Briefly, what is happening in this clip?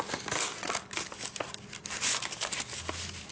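Paper rustling and crinkling in irregular bursts as a paper envelope is handled and a folded letter is slid out of it.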